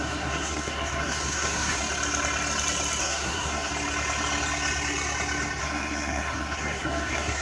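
Farm tractor's diesel engine running steadily as it pulls a wheel hay rake, a continuous low hum with no change in pitch.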